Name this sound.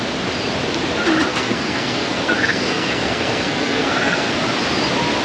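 poultry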